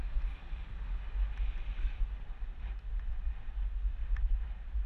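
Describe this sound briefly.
Wind buffeting the microphone of a handlebar-mounted camera on a moving bicycle: a continuous low rumble with a fainter steady hiss of tyre and road noise.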